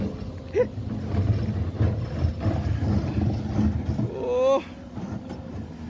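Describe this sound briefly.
SANY SY205C excavator's diesel engine working under load as the bucket digs into hard weathered rock, with irregular scraping and clattering of stone against the steel bucket.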